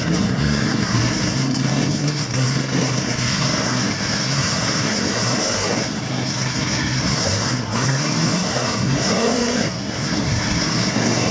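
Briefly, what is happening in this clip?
Several demolition-derby trucks' V8 engines revving hard over and over, their pitch repeatedly rising and falling, with a few short thuds among them.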